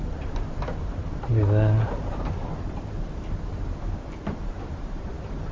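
A man's short hummed 'mm' about a second in, with a few faint, irregular light ticks over a low steady room hum.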